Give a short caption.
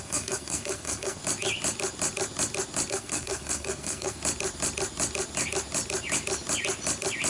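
Model two-cylinder, single-cam factory engine running on compressed air, puffing and clicking in a fast, even beat.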